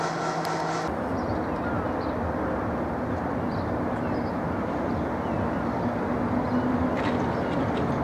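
A steady electric hum that cuts off about half a second in. Then the steady rumble of a Class 313 electric multiple unit approaching slowly over the pointwork, with a faint hum.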